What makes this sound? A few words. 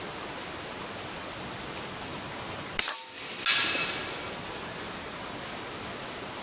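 air rifle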